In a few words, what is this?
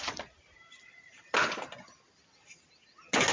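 wooden planks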